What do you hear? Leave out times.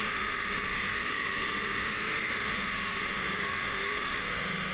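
Arctic Cat M7 snowmobile's 700 cc two-stroke twin running under load in deep powder, its revs climbing and dropping again and again, over a steady rushing noise.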